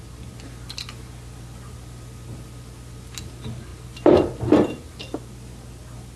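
Seasoning emptied from a stainless steel ladle into a glass mixing bowl of sauce: two short splashes about half a second apart, with a few faint clinks around them.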